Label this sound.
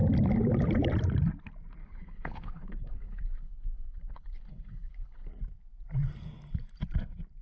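air bubbles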